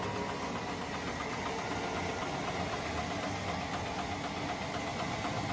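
Motor-driven multipurpose grain mill running steadily under load while rice is poured into its hopper and ground.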